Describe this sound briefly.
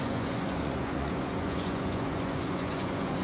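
Loud, steady din of fish-processing plant machinery running: a constant hum with a dense crackle over it as ground fish material pours through the chutes and hoppers.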